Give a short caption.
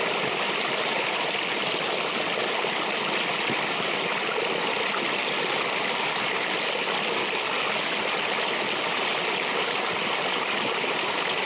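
Shallow creek running over rocks: a steady, even rushing of water.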